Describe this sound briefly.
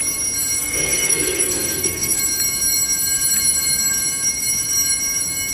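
Altar bells rung without a break in a steady, high, metallic ringing while the Blessed Sacrament is raised in blessing.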